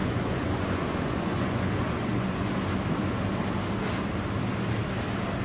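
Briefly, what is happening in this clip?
Tait electric train pulling slowly away along the track: a steady rumble of its motors and wheels, with a low steady hum.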